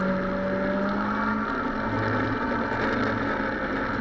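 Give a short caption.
Suzuki sport motorcycle's engine running under way, heard from a camera mounted on the bike, its note slowly rising and falling with the throttle through the bends.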